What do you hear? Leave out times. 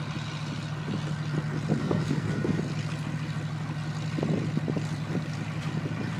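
Hawker Hurricane fighters' Rolls-Royce Merlin V12 piston engines running steadily as the planes taxi.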